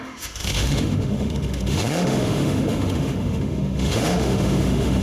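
Car engine idling, blipped twice about two seconds apart, each rev a short rising note that quickly drops back to idle.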